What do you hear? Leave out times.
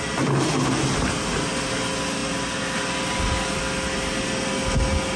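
Steady room hum of a running fan or air-conditioning unit.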